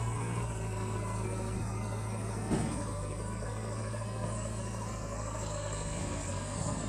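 JCB 3DX backhoe loader's diesel engine running at steady revs as its front bucket pushes against a stuck tractor trolley, with one short knock about two and a half seconds in.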